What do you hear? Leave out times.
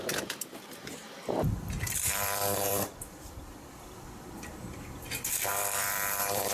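High-voltage electric arc from a microwave oven transformer, buzzing and hissing between two bare wire electrodes.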